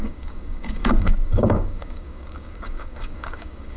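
Utility knife slitting the seal on a sealed trading-card box, then the box being handled and opened. A few knocks and scrapes, the loudest about a third of the way in, with faint scratchy ticks near the end.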